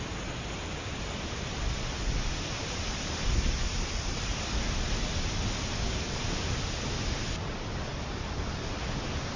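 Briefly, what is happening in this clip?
Rushing water of a waterfall and a rocky river: a steady, even roar of water that changes tone abruptly a few times, with occasional low rumbles.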